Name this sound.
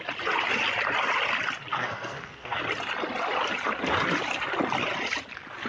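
floodwater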